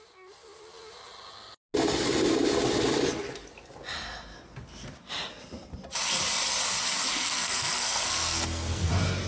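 Toilet flushing: a steady rush of water that starts suddenly about six seconds in, with a low hum joining near the end. Before it, water runs at a bathroom sink.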